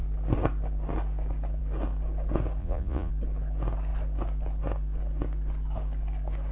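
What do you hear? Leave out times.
Close-miked mouth sounds of a person biting and chewing food.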